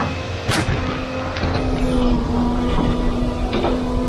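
Excavator engine running steadily with a low hum, with a few sharp knocks from the demolition work, one about a second in and one near the end.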